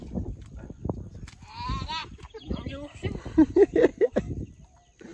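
Men's voices talking and calling out in short phrases over one another, with a higher-pitched wavering call about one and a half seconds in and the loudest calls near the end.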